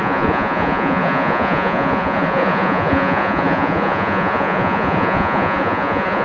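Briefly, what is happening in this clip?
Cat 349 excavator's diesel engine and hydraulics running under load, a steady drone with a humming tone.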